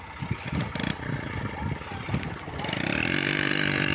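Motorcycle cart's small engine working in soft sand. It thuds unevenly at first, then from about three seconds in settles into a loud, steady drone as it pulls the loaded cart while it is pushed free.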